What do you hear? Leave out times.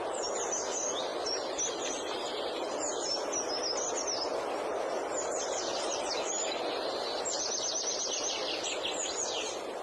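Birds chirping over a steady background hush.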